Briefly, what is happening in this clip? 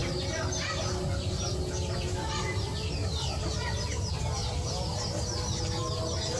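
A flock of young chickens foraging, with a steady stream of short, high, falling peeps and some clucking.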